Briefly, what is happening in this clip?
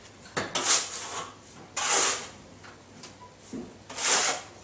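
Plasterer's trowel slapping dot-and-dab plasterboard adhesive onto a blockwork wall and scraping it along to lay a solid band at the top.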